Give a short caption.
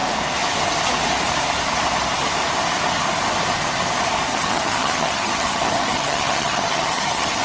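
Steady rushing of running water, an even hiss that does not change throughout.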